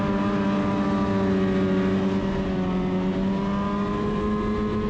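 Arctic Cat M8 snowmobile's two-stroke twin engine running under way at a steady cruising speed, its pitch rising slightly about halfway through.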